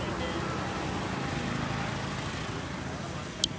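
Steady street traffic noise, with faint voices in the background and a sharp click near the end.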